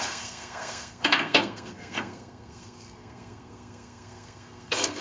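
Metal clanks and scrapes of a wrench on the torsion bar adjusting bolt under a truck: two sharp clanks just over a second in, a lighter one about a second later, then a lull with a faint steady hum before another clank near the end.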